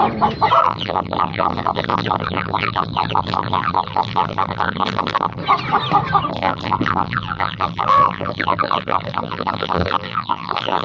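A flock of young chickens clucking continuously, many short calls overlapping, as feed is put out for them.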